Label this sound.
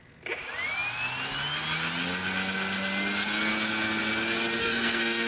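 RC airplane motor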